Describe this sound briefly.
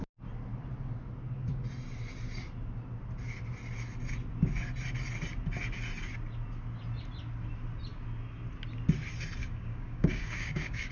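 The 10mm felt tip of a Molotow dripstick squeeze marker dragging across a smooth tabletop as a tag is written. The scratchy rubbing comes in four strokes of varying length, with a few light clicks of the marker against the surface.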